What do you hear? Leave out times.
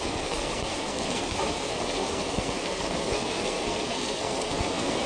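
Steady rain, an even hiss of falling water.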